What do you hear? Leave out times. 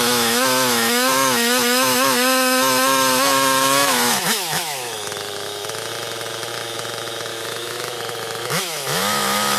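Two-stroke chainsaw bucking a shagbark hickory log. It idles.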